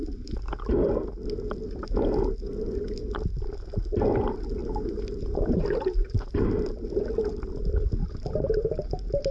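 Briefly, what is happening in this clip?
Underwater sound through a camera's waterproof housing.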